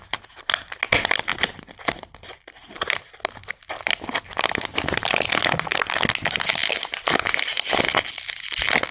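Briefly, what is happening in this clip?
Clear cellophane wrap crinkling and tearing as it is pulled off bars of soap by hand. The sound comes in two long spells of dense crackling, with a quieter stretch of scattered clicks between them.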